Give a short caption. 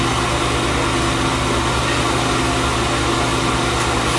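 Bathroom exhaust fan running with a steady hum, with a few faint clicks over it.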